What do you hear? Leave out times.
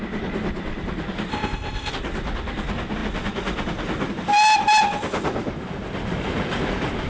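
Steam locomotive hauling a passenger train past at close range, its exhaust working hard and its wheels running on the rails.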